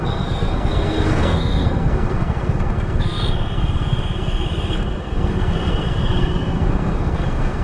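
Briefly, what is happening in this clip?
Road noise from a drive through city traffic: a steady, loud low rumble of vehicle and road.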